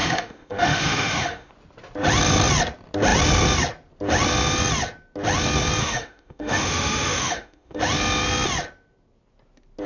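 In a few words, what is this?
food processor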